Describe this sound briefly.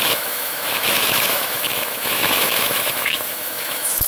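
Vacuum cleaner running steadily.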